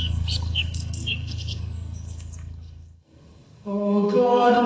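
Birds chirping over a low steady hum that fades away. About four seconds in, a held chanted note begins.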